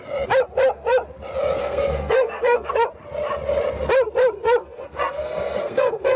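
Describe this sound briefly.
A pack of dogs barking, short sharp barks coming in quick runs of two to four all the way through, sometimes overlapping.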